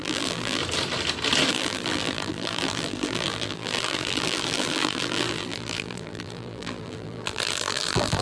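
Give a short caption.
Plastic bags of frozen vegetables crinkling and rustling as they are handled and emptied.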